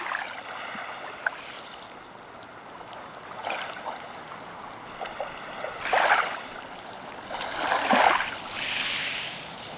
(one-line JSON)
{"title": "Kissamos, Crete, sea and sand", "date": "2019-04-30 12:35:00", "description": "om the seashore, waves playing with stones and sands", "latitude": "35.51", "longitude": "23.63", "altitude": "2", "timezone": "Europe/Athens"}